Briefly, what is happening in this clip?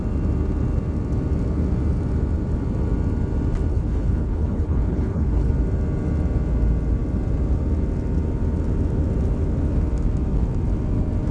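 Cabin sound of an Airbus A320-214's CFM56 turbofan engines at takeoff thrust through the takeoff roll and climb-out: a loud, steady noise with several steady whining tones over a heavy rumble.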